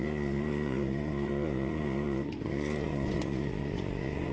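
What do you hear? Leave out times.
Yamaha RX two-stroke single-cylinder motorcycle engine running steadily under load on a rough dirt track.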